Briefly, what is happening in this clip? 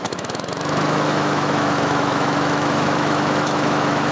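Honda HRX217 lawnmower's single-cylinder engine pull-started.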